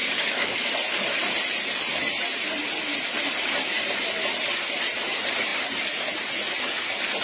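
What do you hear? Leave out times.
Hail falling onto a street and parked cars, making a steady, dense hiss of many stones striking.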